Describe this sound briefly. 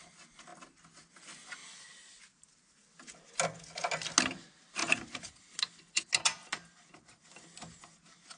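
Light metal clicks, clinks and scrapes coming at irregular moments as 12 mm bolts are handled and started by hand into a tractor's steel battery bracket.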